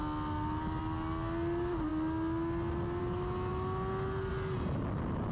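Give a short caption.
BMW S1000RR's inline-four engine heard from on board at track speed under heavy wind rush.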